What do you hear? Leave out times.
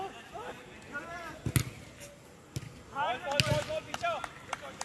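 A football being kicked on artificial turf: about four sharp thuds of boot on ball.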